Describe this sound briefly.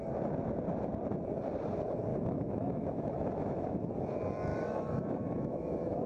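Motorcycles running at highway speed, heard through heavy wind buffeting on a bike-mounted camera's microphone.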